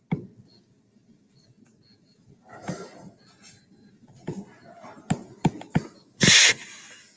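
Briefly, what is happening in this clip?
Handling noise from a laptop being moved and a stylus drawing on it, picked up by the laptop's own microphone: scattered sharp knocks and taps.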